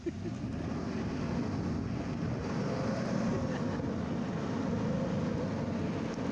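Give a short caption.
Light pickup truck engine held at raised revs, its exhaust blasting onto a barbecue fire to fan it alight.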